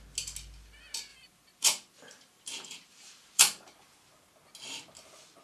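Brass miner's safety lamp being handled: a few sharp metallic clicks and taps, the two loudest about two and three and a half seconds in.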